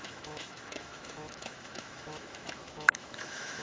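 A colt's hooves striking soft turf as he runs loose, heard as faint, irregular ticks, with one sharp click about three seconds in.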